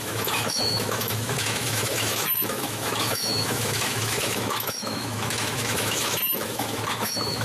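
Automatic toggle-switch assembly machine running: a steady hum under a stream of irregular metallic clicks and clacks from its pressing and inserting stations and from switch parts moving along the track, with short high chirps now and then.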